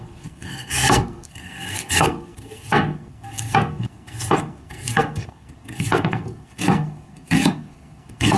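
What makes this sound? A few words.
knife chopping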